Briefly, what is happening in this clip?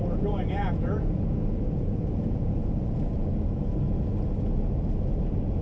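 Diesel engine and road noise heard inside a Peterbilt heavy tow truck's cab while it cruises steadily on the highway, a constant low hum.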